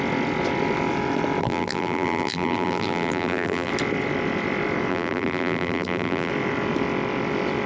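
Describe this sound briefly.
Steady hum of a small electric motor, holding several even tones, with a few sharp clicks and taps scattered through it.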